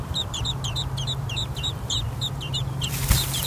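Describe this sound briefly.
American robin nestlings begging.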